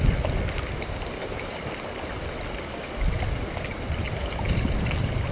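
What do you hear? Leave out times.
Low rumble of wind buffeting the microphone, with water lapping against a small aluminium boat.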